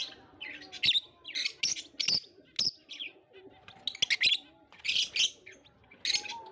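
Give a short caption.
Lovebirds chirping in a steady stream of short, high-pitched chirps.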